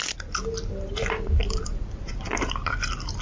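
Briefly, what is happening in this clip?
A person biting and chewing food.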